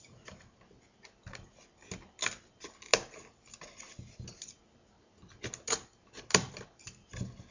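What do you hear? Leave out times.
Scissors snipping through flat reed basket stakes, cutting each one flush with the top row of weaving.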